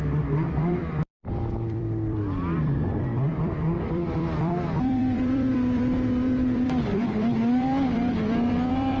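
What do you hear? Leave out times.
A Ski-Doo snowmobile's two-stroke engine, heard close up from the sled, revving up and down over and over as the throttle is worked through the snow.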